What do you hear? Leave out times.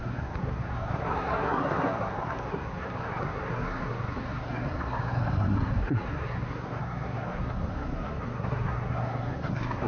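Sea water washing and lapping against shoreline rocks, with wind buffeting the microphone, over a faint steady low drone.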